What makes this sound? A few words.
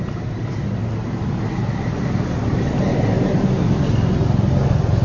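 vehicle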